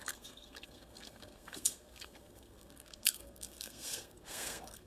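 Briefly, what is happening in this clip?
A person chewing and biting food, with many scattered short mouth clicks, over a faint steady low hum.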